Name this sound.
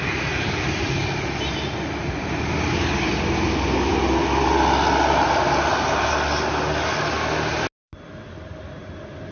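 bus horn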